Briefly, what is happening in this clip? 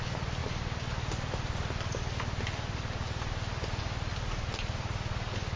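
Light rain falling in woods: a steady hiss with scattered small drips over a low, steady rumble.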